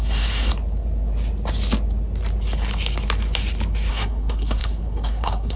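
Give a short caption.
Paper handling: the paper pages, pockets and cards of a handmade junk journal rustling and sliding as they are turned and pulled out.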